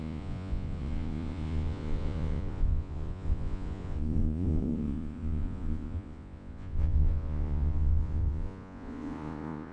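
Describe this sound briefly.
Several cars driving slowly past one after another, engines running at low revs, with abrupt cuts between them.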